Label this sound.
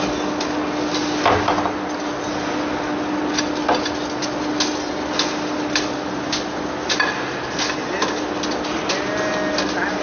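lathe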